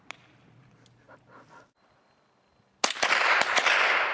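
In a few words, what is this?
rifle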